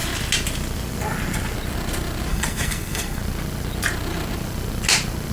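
A few small clicks while a man eats a sandwich, then one loud, sharp finger snap near the end.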